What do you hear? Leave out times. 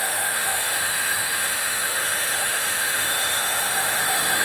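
Milking machine's vacuum pump running steadily.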